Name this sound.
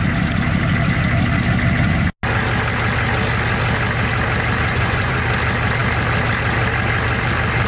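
diesel engine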